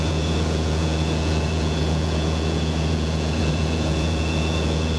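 Cessna 172's piston engine and propeller droning steadily in cruise, heard inside the cockpit cabin, with a faint high steady whine over it.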